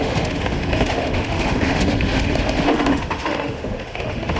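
Orbea Occam TR mountain bike rolling over a rocky dirt trail: tyres crunching on loose stones, with a dense stream of small knocks and rattles from the bike over the bumps.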